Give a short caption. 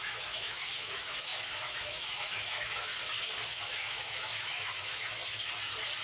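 Water running steadily from a tap with irregular splashing, as in a bathroom being washed down.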